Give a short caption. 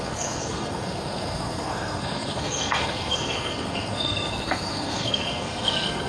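A wild Asian elephant breaking up pieces of palm stem as it feeds.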